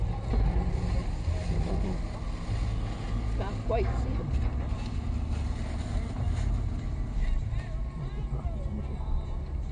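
Steady low rumble heard inside a stopped vehicle's cabin, with a faint, brief voice about four seconds in.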